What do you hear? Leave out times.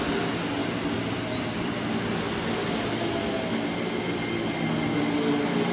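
205-series electric train (5000-series set) slowing as it pulls into the platform: wheels rolling and a motor whine sliding down in pitch.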